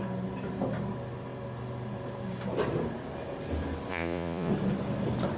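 KONE elevator car running with a steady low hum and a few sharp clicks, then the car doors sliding open near the end.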